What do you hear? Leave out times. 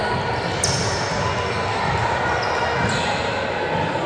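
A basketball bouncing on a hardwood gym floor during play, with players' and onlookers' voices calling out and echoing around the large gym.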